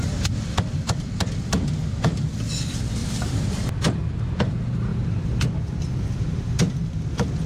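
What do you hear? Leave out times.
Cleaver chopping roast pork on a wooden chopping block.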